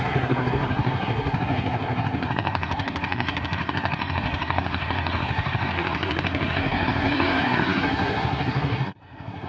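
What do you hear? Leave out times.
Eicher 242 tractor's diesel engine running steadily as the tractor drives over loose sand.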